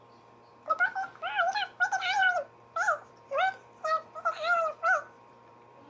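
A series of about eight short, high-pitched wordless cries, each rising and falling in pitch, coming in quick succession from about half a second in.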